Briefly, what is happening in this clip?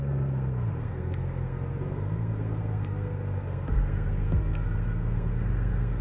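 Motorcycle engine running at low road speed, its note rising and falling with the throttle, recorded on a GoPro Hero 2 whose audio carries scattered sharp crackles.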